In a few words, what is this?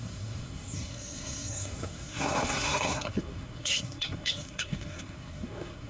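bong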